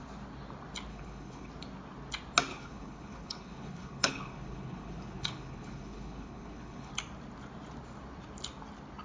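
A metal spoon and fork clinking against a glass bowl of noodle soup, about ten short light clicks spread irregularly through, with quiet chewing between them.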